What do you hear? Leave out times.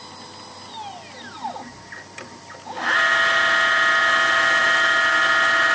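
Homemade CNC lathe at work: stepper motors whine in rising and falling sweeps as the axes move.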